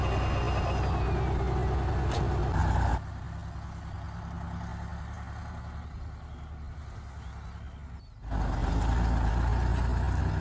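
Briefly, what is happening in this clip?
Engine of a six-wheel BM-21 Grad rocket-launcher truck running as the truck moves off. The sound jumps abruptly several times in level and character. Late on, the engine note rises as it revs.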